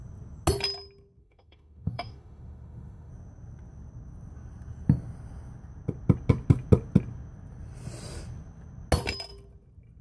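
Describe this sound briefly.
A big hammer striking a steel driver to drive wheel studs into a GM 14-bolt full-floating rear hub and brake drum.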